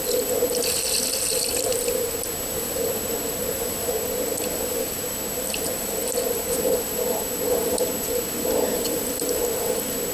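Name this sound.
water fountain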